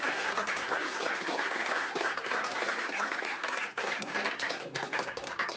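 Audience applauding at the end of a poem: dense clapping that thins to scattered claps about three and a half seconds in and dies down near the end.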